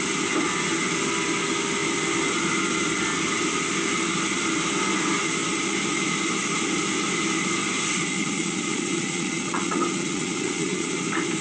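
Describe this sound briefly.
Sawmill saw and its drive motor running steadily with a loud, constant machine drone and hiss.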